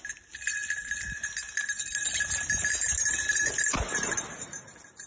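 Footsteps swishing through dry grass, with a small bell ringing steadily over them. A single sharp crack about four seconds in cuts the ringing off.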